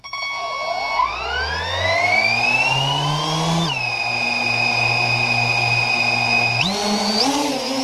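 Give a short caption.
FPV quadcopter's brushless motors, heard close through the drone's own camera.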